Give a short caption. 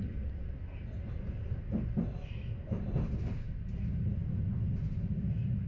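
Steady low rumble of a moving vehicle.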